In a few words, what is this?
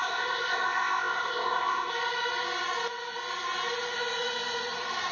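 fire engine siren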